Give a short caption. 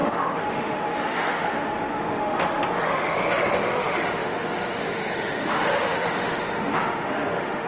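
Car assembly-line ambience: a steady machinery hum with scattered clatter and indistinct voices.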